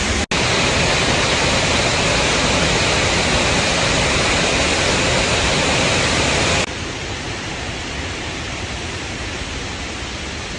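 Waterfall rushing as a steady, even hiss. About six and a half seconds in it cuts off abruptly to a quieter, duller rush.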